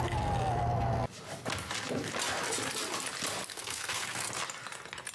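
Sur-Ron X electric dirt bike's motor whining, its pitch falling slightly, over a low rumble of wind. It cuts off abruptly about a second in, and a quieter run of sharp crackles and clinks follows and fades.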